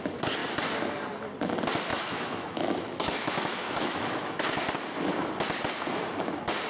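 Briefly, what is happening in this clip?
Fireworks display.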